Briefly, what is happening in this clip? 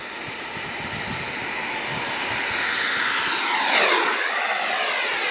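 Freewing F-16 RC jet's high-blade-count electric ducted fan, a turbine-like whine, making a low pass.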